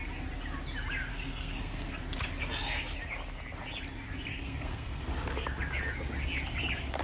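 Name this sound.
boiling curry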